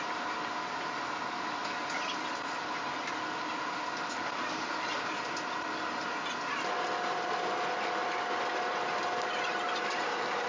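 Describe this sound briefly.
Electric drive motors and gearboxes of a mobile robot's powered-wheelchair base whining steadily as it drives, with a few light clicks.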